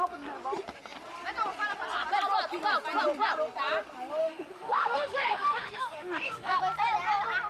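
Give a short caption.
Children's voices calling and chattering during an outdoor street football game, with several voices overlapping.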